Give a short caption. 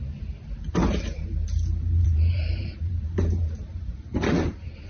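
A cat scrabbling in a nylon play tunnel, the fabric rustling in scattered bursts, with light jingling from a dangled wand toy.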